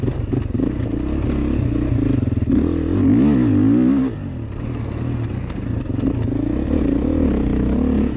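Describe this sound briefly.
Beta 430RR four-stroke single-cylinder dirt bike engine under way on a dirt trail.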